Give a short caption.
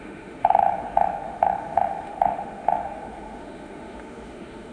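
Six quick, evenly spaced pitched knocks, each ringing briefly, over a steady rushing hiss.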